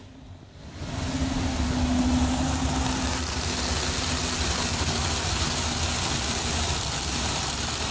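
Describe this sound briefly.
Kato N scale model passenger train running past on the track.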